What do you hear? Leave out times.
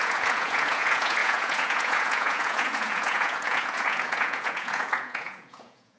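Audience applauding.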